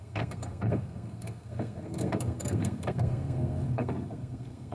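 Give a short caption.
Hands and a tool working inside the open door shell of a 2009 Chevy Silverado, its trim panel off, while the door handle is being replaced. Irregular clicks and knocks of metal and plastic parts come over a low steady hum.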